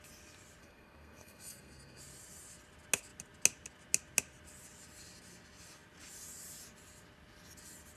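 Fingers rubbing and turning an A19 LED light bulb, making a faint scratchy rustle. Around the middle comes a quick run of about six sharp clicks within a second and a half.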